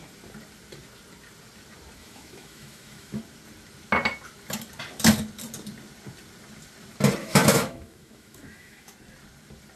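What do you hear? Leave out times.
Kitchen utensils and dishes clattering.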